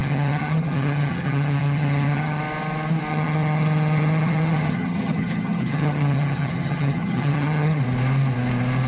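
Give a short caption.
KTM 250 SX two-stroke single-cylinder engine of a 250 cc crosskart at racing speed, heard from onboard the kart. Its pitch rises and falls with the throttle.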